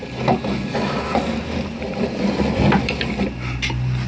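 Wooden mechanism of a hand-turned driftwood automaton working, giving a few faint, irregular clicks and knocks over a low hum.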